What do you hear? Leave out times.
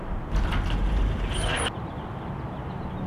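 Sliding glass patio door rolled open and shut on its track.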